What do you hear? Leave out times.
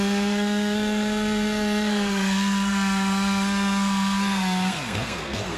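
Stihl MS 462 chainsaw cutting a felled log.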